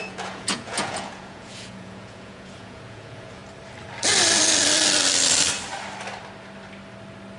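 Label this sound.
power tool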